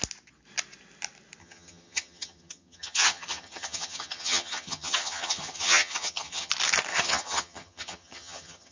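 Foil Pokémon booster pack wrapper being torn open and crinkled as the cards are slid out: scattered sharp crackles at first, then dense crinkling from about two and a half seconds in, thinning out near the end.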